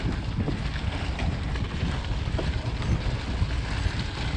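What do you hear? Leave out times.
Wind rushing over the camera microphone on a moving mountain bike, with its tyres rolling over dry leaf litter on a forest trail and small clicks and rattles from the bike throughout.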